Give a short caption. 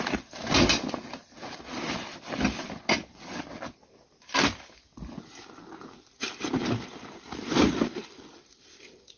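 Irregular crinkling and rustling with many sharp clicks, as of something being handled by hand, broken by two short pauses.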